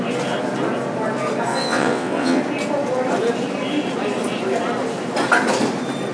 World Listening Day recording of the café ambience before boarding
IL, USA